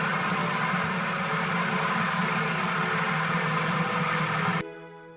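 Food processor motor running steadily as it blends chickpeas into hummus. The sound drops away for about half a second near the end, then the motor is heard running again.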